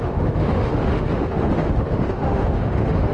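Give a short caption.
Heavy rain and wind buffeting a phone microphone: a loud, dense, steady rush with strong low buffeting that drowns out the voices.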